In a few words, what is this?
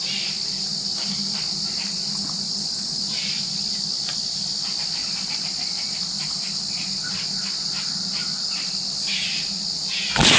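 rifle shot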